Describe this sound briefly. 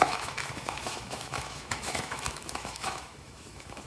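Handling and unzipping a vinyl zippered coin purse.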